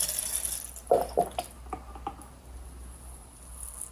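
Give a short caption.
Liquid fuel poured into a metal burner canister, the gurgle rising steadily in pitch as the canister fills.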